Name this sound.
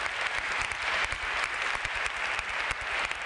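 audience applause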